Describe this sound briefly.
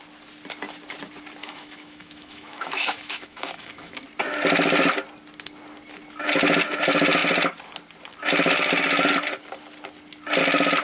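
Domestic sewing machine stitching a seam in short runs, stopping and restarting many times.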